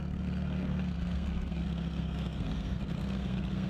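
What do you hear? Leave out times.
Stock car engine running hard under racing, heard on board the car.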